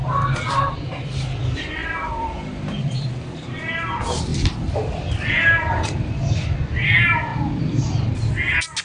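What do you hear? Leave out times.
An animal's cries, repeated several times, each falling in pitch, over a steady low hum.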